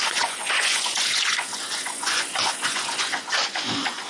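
Water sloshing and splashing in a toddler's small plastic bucket, with irregular soft steps on damp garden soil.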